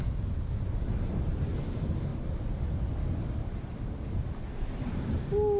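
Sea surf washing against a rocky cliff shore, with wind rumbling on the microphone. About five and a half seconds in, a voice calls out loudly.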